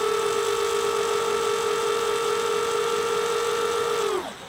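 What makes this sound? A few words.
drone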